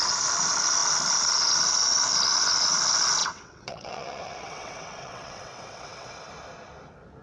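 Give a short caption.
Automatic coffee machine's steam milk frother frothing milk into a glass: a loud, steady high hiss.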